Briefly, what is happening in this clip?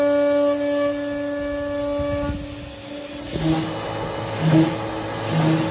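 CNC router spindle milling aluminium plate with an end mill. It starts as a steady whine with overtones.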